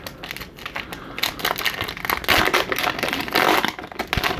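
Foil-ended baseball card pack wrapper crinkling and tearing as it is pulled open by hand, in irregular crackles that are loudest about two and a half and three and a half seconds in.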